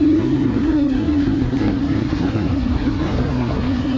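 Sportbike engine heard from onboard while riding, its note easing slowly downward as the bike slows off the throttle, over steady wind rush on the microphone.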